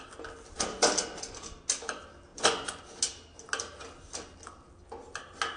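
Metal clicks and clinks of an L-shaped hex key being turned and reset on a bolt in a stainless steel cart leg as the bolt is tightened. The clicks come irregularly, about one every half second to a second, the sharpest about one and two and a half seconds in.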